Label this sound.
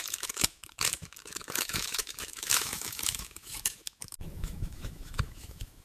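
plastic packaging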